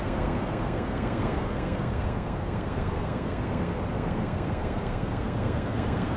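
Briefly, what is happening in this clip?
Sea surf washing against a sandstone rock ledge, with wind rumbling on the microphone: a steady rushing noise with no breaks.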